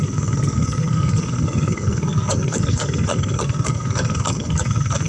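A steady low rumble, with a run of light clicks about halfway through as a lure's hooks are worked free of a small trevally's mouth.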